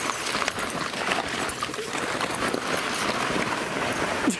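Fabric ball pit dragged over grass, with the plastic balls inside rustling and clattering against one another. A few short rising-and-falling vocal sounds come near the end.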